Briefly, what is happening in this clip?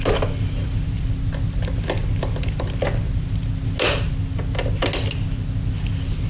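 Hand-tool work on a motorcycle: scattered light clicks and small knocks of a screwdriver turning screws and of parts being handled.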